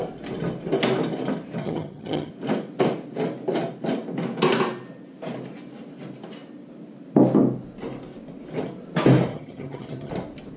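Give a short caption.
Clicks and knocks of a screwdriver and the plastic and metal housing of a Mr. Heater Buddy propane heater being handled as the screws holding its side pieces are taken out.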